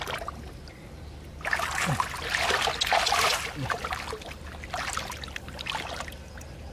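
Hands splashing and sloshing through shallow muddy water while grabbing a catfish. A loud burst of splashing starts about one and a half seconds in and lasts about two seconds, followed by a few smaller splashes.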